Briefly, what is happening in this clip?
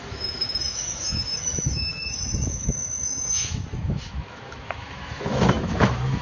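Automated recycling garbage truck working close by.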